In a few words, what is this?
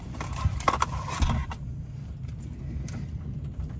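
hail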